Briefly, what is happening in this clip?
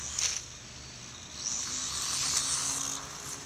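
Brushless electric motor of a Losi Micro Desert Truck whining as the little RC truck speeds past and over the jump ramp, the whine swelling and fading several times. A few sharp clacks and knocks come from the truck meeting the pavement.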